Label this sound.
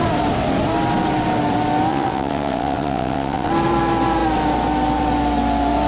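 drone motors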